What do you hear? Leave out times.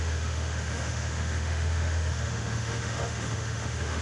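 Open safari vehicle's engine running with a steady low drone.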